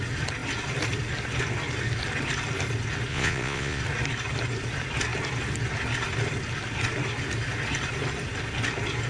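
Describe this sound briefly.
Dishwasher wash cycle heard from inside the tub: jets of water spraying and splashing onto the dishes, racks and stainless-steel walls, with fine patters of droplets, over the steady hum of the circulation pump.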